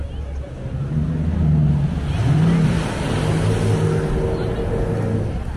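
An engine running and revving: its low pitch climbs and dips about halfway through, then holds steady for a couple of seconds, over beach noise.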